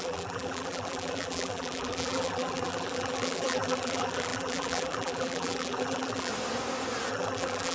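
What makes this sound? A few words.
honeybees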